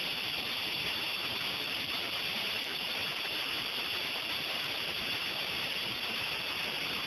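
Steady, even hiss of shoreline ambience, with no single sound standing out.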